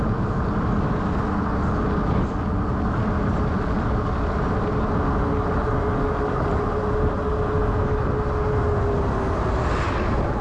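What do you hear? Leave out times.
Wind buffeting and road rumble on a GoPro camera riding along on an electric bike.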